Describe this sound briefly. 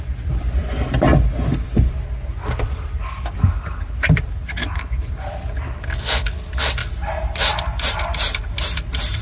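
Hand spray bottle squirting soapy water onto the air-suspension compressor's fittings to check for leaks.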